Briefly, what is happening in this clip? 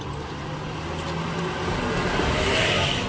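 A car passing by on the road.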